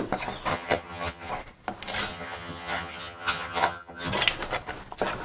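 A spoon stirring thick rice-flour paste in an enamel saucepan, making irregular scrapes and clinks against the pot. The paste is being kept moving without pause as it thickens over low heat, so it does not catch on the bottom.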